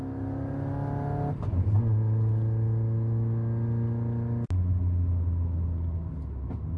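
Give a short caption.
Mazda MX-5 Miata four-cylinder engine pulling hard, heard inside the cabin.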